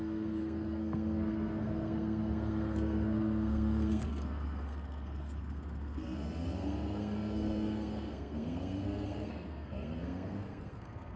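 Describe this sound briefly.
Motor vehicle engines running nearby, a steady engine tone that sweeps up in pitch several times in short rises, as cars pull away and pick up speed.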